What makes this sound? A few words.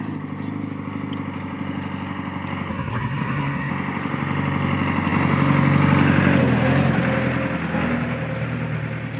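truck engine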